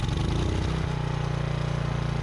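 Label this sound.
pressure washer engine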